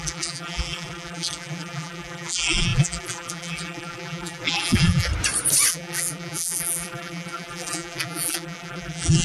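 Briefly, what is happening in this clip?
Handling noise of a toy box and its loose plastic wrapping.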